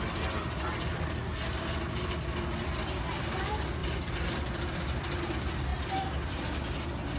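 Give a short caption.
Open-air park tram running steadily along, a constant low engine hum and road rumble, with faint passenger voices now and then.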